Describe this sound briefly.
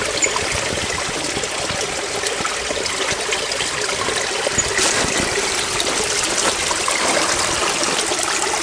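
A small creek trickling steadily over gravel, with a few faint clicks.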